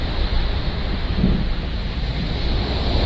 烏石鼻海堤, Changbin Township, Taitung County - Thunder and Waves
Thunder, Waves, Traffic Sound